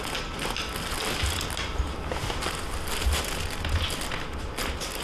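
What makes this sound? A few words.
paper rustling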